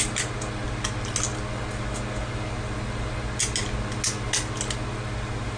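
Sharp clicks of 9mm cartridges being picked up and pressed one by one into a Makershot speedloader on a pistol magazine, in small clusters about half a second in and again from about three and a half seconds in, over a low steady hum.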